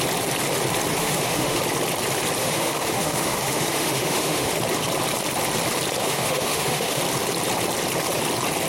Rieselfelder, Lietzengraben, Berlin Buch, Deutschland - small weir of ditch Graben 38
water flows in dirch Graben 38 over a small weir direction Lietzengraben.
(Tascam DR-100 MK3)
17 April 2022, 14:45